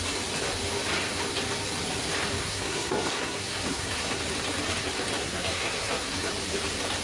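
Seeds pouring from a sack into the hopper of a running cylindrical seed-roasting drum: a steady rushing hiss with scattered ticks of seed over a steady machine hum.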